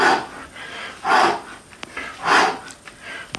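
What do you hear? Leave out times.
A man breathing hard through a fast set of push-ups, with a forceful breath on each rep in a quick, even rhythm.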